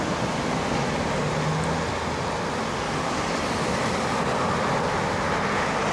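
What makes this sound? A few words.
road traffic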